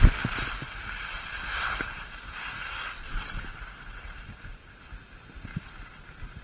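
Skis scraping and hissing over packed snow, faint, with a few low knocks right at the start; the hiss dies down after about three seconds as the skier glides straight.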